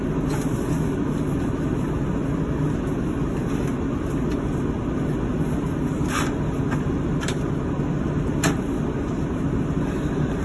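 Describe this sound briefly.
Steady low rumble of a running motor, with a few scattered light knocks and clicks.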